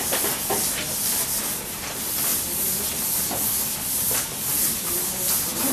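Felt whiteboard eraser rubbing across a whiteboard in repeated back-and-forth strokes, a steady swishing hiss.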